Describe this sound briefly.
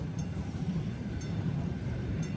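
DB class 64 tank steam locomotive running with its train. First a steady rumble of the passing train.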